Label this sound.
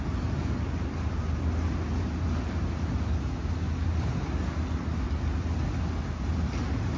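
car engine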